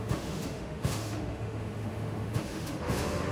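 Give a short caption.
Factory packaging-line machinery running with a steady noise, dotted with clicks and knocks of boxes being handled.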